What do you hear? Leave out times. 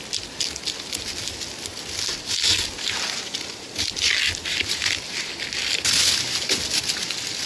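Birch bark being cut with a knife and torn off a fallen birch log.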